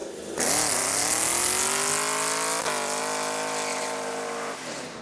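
Chevrolet Camaro ZL1's V8 revving hard through a burnout, with the rear tyres spinning and hissing. The revs climb about half a second in, hold high, then drop back about four and a half seconds in.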